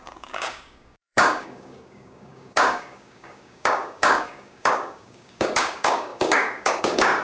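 Slow clap by a small group of men. Single claps come about a second apart, then quicken into brisk applause over the last couple of seconds.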